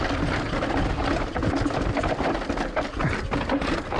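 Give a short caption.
GT Fury downhill mountain bike running fast over loose rock. The knobby tyres crunch over stones and the chain and frame clatter in a continuous stream of knocks.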